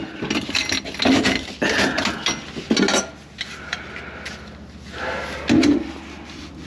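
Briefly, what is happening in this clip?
Irregular clattering, clinking and knocking of hard objects, metal and dishware among them, with some rubbing, over a steady low hum.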